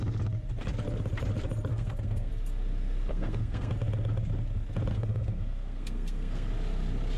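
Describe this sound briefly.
Cat 914G wheel loader's diesel engine running, heard from inside the cab, its pitch rising and falling several times as the loader drives with a bucket of snow and lifts its arms.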